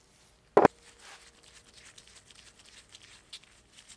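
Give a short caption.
About ten sharp metal-on-metal hammer taps in quick groups of two or three, some ringing briefly, as a steel hammer drives a bicycle pivot pin out of its bushing on a vise anvil.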